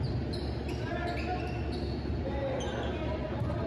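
A volleyball struck with a sharp slap at the very start, and another ball impact about three and a half seconds in. Short high sneaker squeaks on the hardwood court and players calling out run between them, echoing in a large gym.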